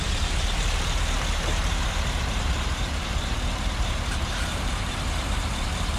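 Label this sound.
truck engine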